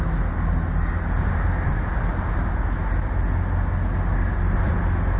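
Diesel semi-truck engine idling: a steady low rumble.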